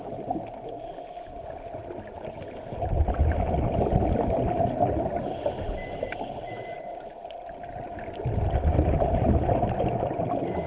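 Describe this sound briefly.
Scuba regulator breathing heard underwater through a camera housing.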